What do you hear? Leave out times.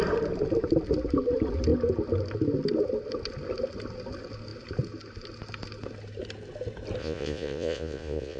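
Underwater sound heard through a submerged camera in the sea: muffled water sloshing and gurgling.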